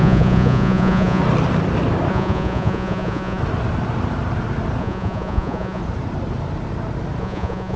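A low engine hum that fades away over the first couple of seconds, then a steady rushing noise.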